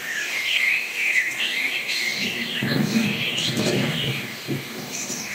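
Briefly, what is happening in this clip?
Forest birds chirping and twittering throughout.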